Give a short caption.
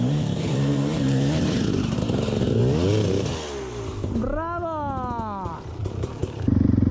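Dirt bike engine revving up and down, its pitch rising and falling as the bike rides over rough ground.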